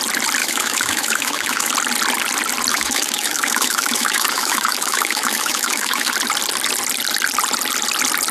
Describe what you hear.
Soundscapes > Nature
Medium Stream small drops
stream, water, waterstream, drops, river, trickle